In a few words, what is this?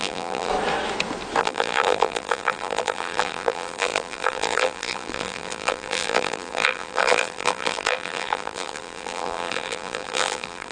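headlight housing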